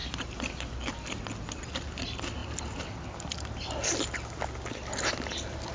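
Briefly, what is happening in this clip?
Close-miked eating sounds: biting and chewing roe-filled squid and raw bitter gourd, a string of crisp crunches and wet mouth clicks at an uneven pace.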